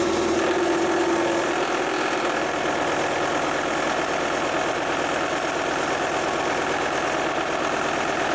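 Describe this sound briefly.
Small electric home candyfloss (cotton candy) machine running, its motor spinning the heated sugar head with a steady mechanical hum of several level tones while the sugar is spun out into floss.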